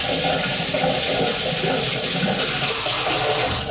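Kitchen pull-down faucet running a steady stream into a white farmhouse sink, splashing over a hand held under it, shut off near the end.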